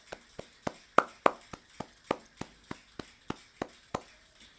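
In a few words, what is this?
clapping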